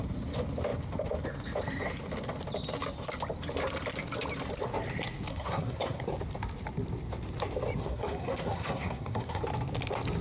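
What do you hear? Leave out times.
Indian Runner ducklings splashing and dabbling their bills in a shallow tray of water: many small, irregular splashes and patters.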